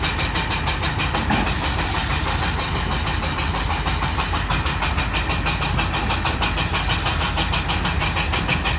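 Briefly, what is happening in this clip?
Steam traction engine working hard under load while pulling a weight-transfer sled.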